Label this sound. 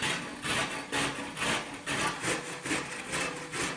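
food preparation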